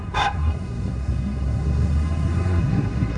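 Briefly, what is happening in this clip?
Three quick horn toots from a UPS package truck.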